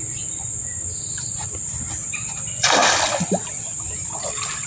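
Long-handled landing net swept through shallow, muddy pond water, a short splashing swish about three seconds in. A steady, high insect drone runs underneath.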